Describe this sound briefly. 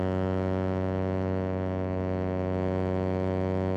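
Suzuki GSX-R150's single-cylinder four-stroke engine running flat out at high, steady revs at top speed: one unbroken, steady droning note.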